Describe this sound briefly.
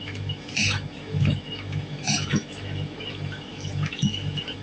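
A metal fork clinking and scraping against a ceramic plate while fish is picked apart.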